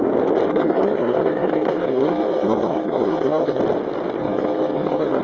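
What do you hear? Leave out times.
Steady distant drone of a large RC model plane's DLE 111 twin-cylinder two-stroke petrol engine in flight, mixed with wind buffeting the microphone.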